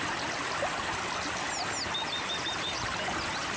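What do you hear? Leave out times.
Steady rush of a flowing stream, with many small birds chirping and twittering over it: short high calls and brief trills scattered throughout.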